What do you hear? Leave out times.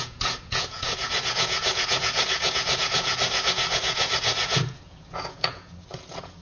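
Hand wire brush scrubbing rust off a small steel pocket knife held in a vise.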